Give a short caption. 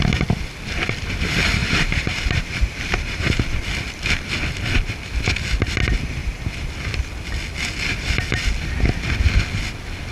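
Parachute risers and suspension lines handled by a skydiver gathering a landed canopy: scattered knocks and rustles of gear against the head-mounted camera, over a low hiss.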